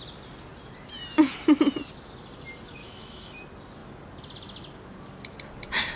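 Small birds chirping and trilling over and over in the background, with a young woman's short giggle about a second in and another brief laugh near the end.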